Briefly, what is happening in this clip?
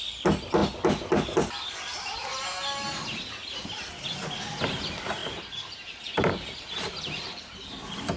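Runs of sharp hammer blows, four to six quick strikes at a time, fixing corrugated roofing sheets.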